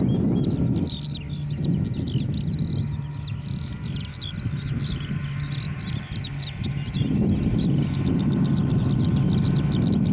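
Birds singing continuously with rapid high chirps over the low rumble of a distant Class 47 diesel locomotive hauling a train. The rumble drops away about a second in and swells again after about seven seconds.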